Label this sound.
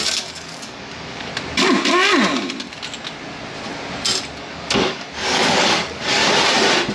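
power tool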